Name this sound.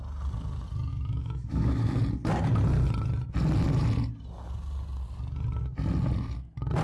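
lion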